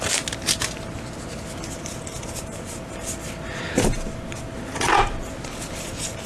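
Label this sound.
booster pack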